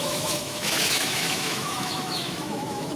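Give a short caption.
Wild birds calling.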